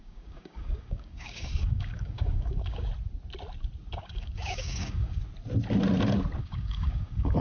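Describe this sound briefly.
Kayak on the water: irregular knocks and handling noise against the hull with water sloshing, over a low rumble.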